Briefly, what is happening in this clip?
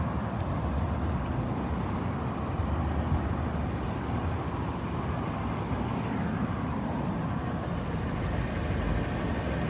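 Steady outdoor traffic noise, a low even rumble of vehicles.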